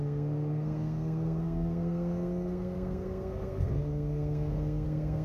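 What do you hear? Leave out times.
Stage 2 tuned Volkswagen Golf Mk6 GTI's 2.0 TSI turbocharged four-cylinder pulling hard, heard from inside the cabin.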